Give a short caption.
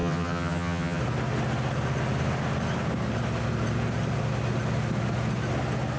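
International Harvester Scout trail rig's engine running at a steady, unchanging speed while the truck sits on a slick rock ledge.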